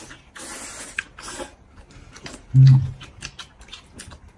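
A person slurping and chewing braised wheat noodles (huimian) in short noisy slurps. A short low hummed "mm" comes a little past the middle and is the loudest sound.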